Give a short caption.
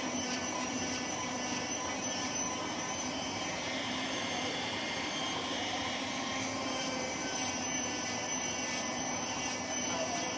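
Shop vacuum running steadily without a break: an unbroken whine over a constant rush of noise.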